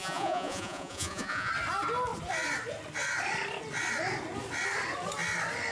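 A bird, most likely a crow, giving a run of harsh, evenly spaced calls, about three every two seconds, starting about halfway through; fainter chirping calls before it.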